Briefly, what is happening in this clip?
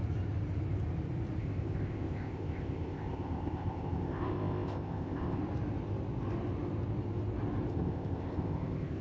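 Steady road traffic rumble from a nearby street, with vehicles going past now and then.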